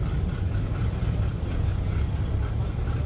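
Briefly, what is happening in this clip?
Classic Chevrolet pickup trucks rolling past at walking pace one after another, their engines running with a steady low rumble.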